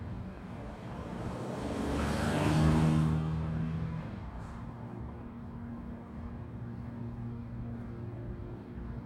University, Windsor, ON, Canada - Under Ambassador Bridge
Transport sounds from underneath Windsor's Ambassador Bridge.
24 October 2015